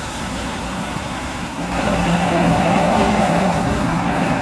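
A motor engine running steadily, getting louder about two seconds in with a low, even hum.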